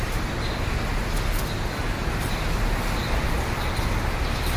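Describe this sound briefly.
Car creeping along slowly, heard from inside the cabin: a steady low engine and road rumble.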